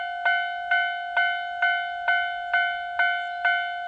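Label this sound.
crossing bell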